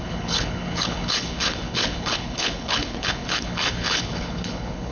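Razor blade scraping a copper-plated steel wire in quick, regular strokes, about three to four a second, then stopping about four seconds in; the scraping bares the silver steel under the copper plating.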